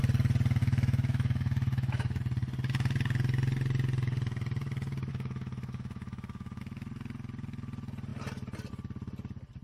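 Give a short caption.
ATV engine running as it tows a box blade past close by.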